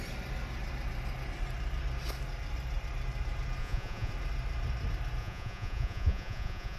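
An engine idling steadily, a low even rumble, with a single thump about six seconds in.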